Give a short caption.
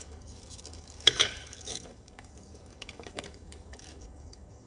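Handling noise from an inspection camera's cable being moved over the engine: scattered rustles, knocks and clicks.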